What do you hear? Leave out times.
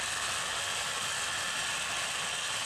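Wood lathe running with a wooden spindle turning, a hand tool cutting the spinning wood in a steady hiss.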